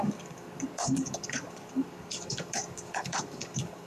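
Typing on a computer keyboard: an irregular run of about a dozen separate key clicks.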